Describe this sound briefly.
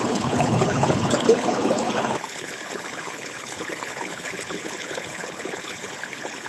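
Shallow mountain stream trickling over rocks.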